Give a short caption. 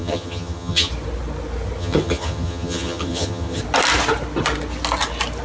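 Scattered sharp clicks, taps and knocks from puppies scrambling about their pen and from the phone being handled.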